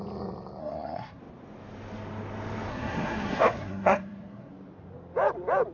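A dog barking: two short barks a little past halfway, then two higher, bending barks just before the end, over a steady rushing background.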